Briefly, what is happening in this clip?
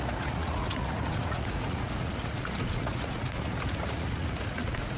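Steady rain with many small scattered drop ticks, an even hiss throughout.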